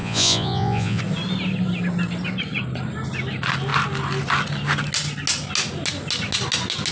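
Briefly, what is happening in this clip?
Many young chicks peeping, with short high chirps throughout over a low steady hum.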